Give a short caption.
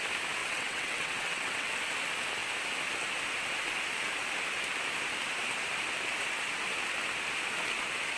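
Steady rain falling on forest foliage: an even, unbroken hiss.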